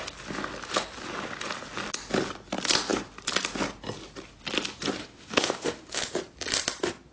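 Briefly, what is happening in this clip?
Hands kneading and squeezing slime.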